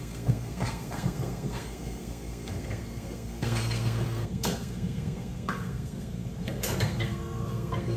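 Café bar work at an espresso machine: scattered clinks and knocks of cups and machine parts being handled, over the machine's steady low hum. A brief ringing tone comes near the end.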